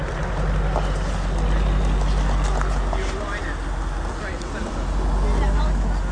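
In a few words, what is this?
car engine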